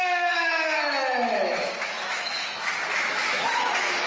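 A long drawn-out call in one voice, held and then sliding down in pitch until it ends about two seconds in, followed by the crowd applauding and cheering.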